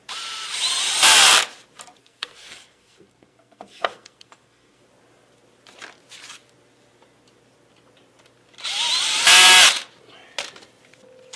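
DeWalt cordless drill-driver driving screws through wooden posts into a shelf, in two runs of about a second each, about half a second in and near nine and a half seconds in. Each run starts softer and then runs faster and louder, and another run begins at the very end. Light knocks of wood being handled between the runs.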